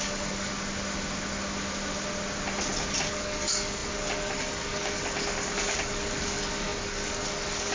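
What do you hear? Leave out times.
2009 Gillig Advantage transit bus with a Cummins ISL diesel and Allison B400R transmission, heard from inside while cruising: a steady drivetrain howl, two whining tones that slowly climb in pitch over loud road noise.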